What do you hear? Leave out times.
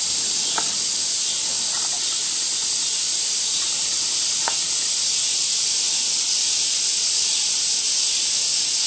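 Dense insect chorus: a steady, high-pitched shrill trilling.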